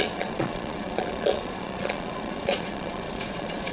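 Scattered light clicks and taps of a spice jar being shaken to tip dried parsley flakes into a measuring spoon. The clicks come irregularly, the loudest about one and a half seconds in, with fainter ones toward the end.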